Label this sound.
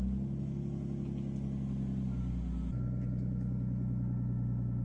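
car engine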